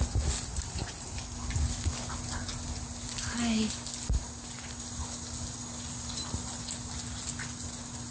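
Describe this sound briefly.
A steady low hum under faint rumbling, with scattered sharp knocks and clicks.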